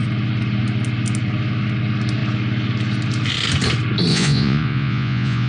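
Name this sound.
model handling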